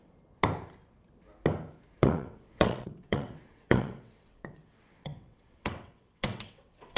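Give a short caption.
Carving axe chopping into an alder spoon blank held on a wooden chopping stump.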